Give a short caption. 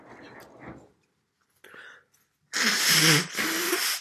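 A person blowing their nose hard into a paper tissue.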